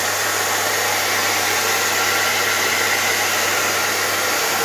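A hand-held Top Gun hair dryer running steadily, with a rush of blown air and a low hum underneath.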